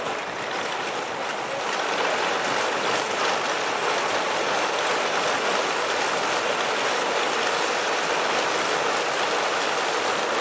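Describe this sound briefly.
Engine of a B.E.2 biplane, a World War I-era aircraft, running steadily on the ground with its propeller turning.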